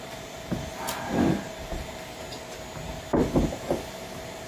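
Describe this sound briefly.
Handling noises at a wooden worktable while it is wiped with oil: a rag and a tin of wood oil being handled, with scattered sharp knocks and clicks.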